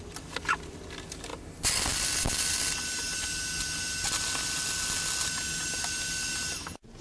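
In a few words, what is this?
welding tools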